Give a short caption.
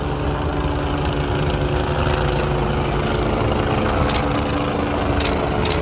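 Qiantang River tidal bore breaking as it sweeps upriver: a loud, continuous rushing noise of churning water, with a low hum underneath and a few faint clicks.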